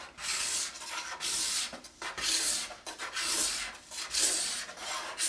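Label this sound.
card scraper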